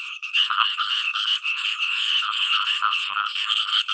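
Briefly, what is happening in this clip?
Khiat i-mo frogs (เขียดอีโม้) calling.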